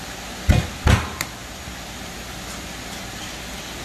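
Kitchen knife chopping down through a piece of fried chicken onto a wooden cutting board: two heavy knocks close together about a second in, then a lighter tap.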